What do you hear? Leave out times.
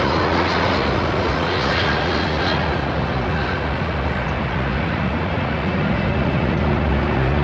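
Jet airliner engines on final approach, a Boeing 737 coming in low overhead.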